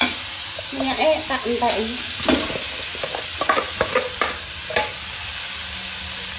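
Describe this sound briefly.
Long metal spatula stirring and scraping rice and fried spices around an aluminium wok, with a steady sizzle of frying under frequent irregular clinks and scrapes of the spatula on the pan.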